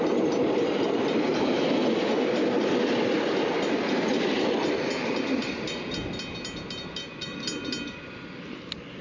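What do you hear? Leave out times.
New Zealand Railways Ja-class steam locomotive 1271 and its carriages passing close by on the track.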